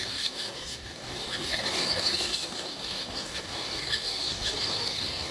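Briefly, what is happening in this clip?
High-pitched, wavering whine from a Traxxas TRX-4 crawler's Castle Mamba X brushless motor system (3800kv) as it creeps up rock under low throttle. The pitch wobbles as the throttle changes.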